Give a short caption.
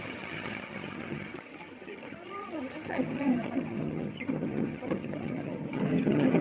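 Indistinct overlapping voices of children talking outdoors.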